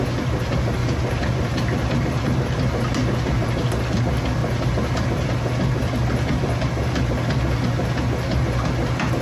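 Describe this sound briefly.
Kenmore Ultra Fabric Care top-load washing machine running with a KitchenAid Dual Action Agitator fitted: a steady low motor hum under an even mechanical wash noise, with light clicks scattered throughout.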